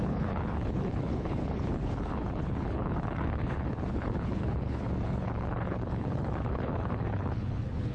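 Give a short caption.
Indian Scout Sixty's liquid-cooled V-twin engine running on the road.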